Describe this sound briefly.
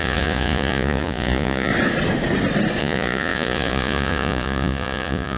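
Freight train of container wagons passing close by.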